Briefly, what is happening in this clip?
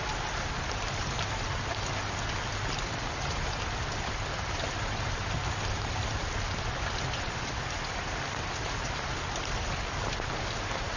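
Steady downpour of rain, with a constant low rumble underneath and now and then a single sharper drop or tick.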